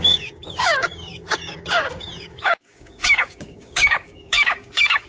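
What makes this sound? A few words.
francolin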